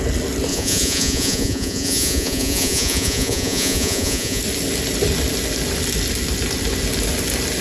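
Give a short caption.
Marinated chicken pieces sizzling faintly on an electric contact grill, with a few light taps of the basting brush against the plates.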